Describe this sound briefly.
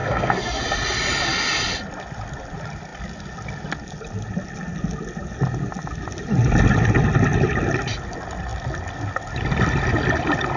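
Scuba diver breathing through a regulator underwater.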